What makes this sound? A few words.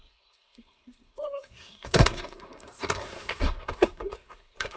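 die-cutting machine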